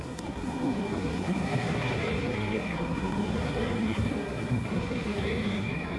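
Kaohsiung Circular Light Rail tram passing close by on its track: a rumble of wheels and running gear that swells about half a second in and eases off near the end. A faint high whine rides on top.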